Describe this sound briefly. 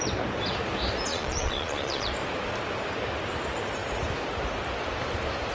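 Steady wind noise buffeting the microphone, with gusty low rumbles.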